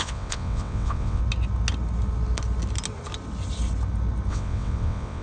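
Sharp metallic clicks and clinks of a torque wrench and socket working an injector hold-down bolt, spaced irregularly about half a second to a second apart, over a low rumble.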